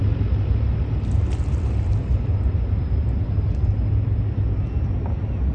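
De Havilland turboprop floatplane taxiing on the water: a steady, unchanging low engine rumble.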